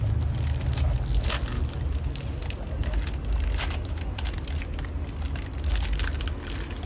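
Hands rubbing and picking at a sneaker's upper and laces: a scatter of small crinkling clicks and scratches over a steady low street rumble.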